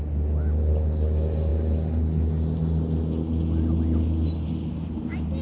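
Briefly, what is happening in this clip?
Short, high rising peeps from a Canada goose gosling, heard now and then, over a steady low drone.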